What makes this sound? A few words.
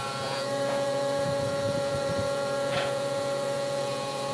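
power tool motor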